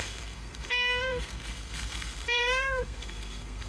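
Domestic cat meowing in a string of short, level-pitched meows, about one every second and a half.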